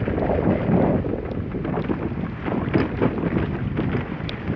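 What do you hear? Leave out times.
Dog sled moving over a snow trail.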